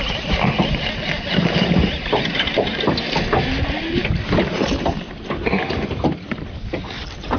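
Small fishing boat on a lake: irregular knocks and clicks of gear against the boat over a steady low rush of wind and water, a little quieter in the second half.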